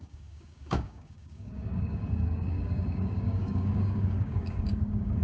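A sharp knock about half a second in, typical of the pickup's door being shut, then the 1989 Dodge Dakota's engine runs steadily as the truck drives, heard from inside the cab.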